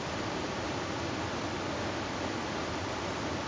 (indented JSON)
{
  "title": "夢谷瀑布, 仁愛鄉南豐村, Nantou County - waterfalls",
  "date": "2016-12-13 10:26:00",
  "description": "Waterfalls\nZoom H2n MS+XY +Sptial Audio",
  "latitude": "24.02",
  "longitude": "121.09",
  "altitude": "831",
  "timezone": "GMT+1"
}